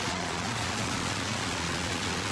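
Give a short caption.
Steady, even rushing noise with a constant low hum underneath: the background noise of an indoor swimming pool hall, its water circulation and ventilation running.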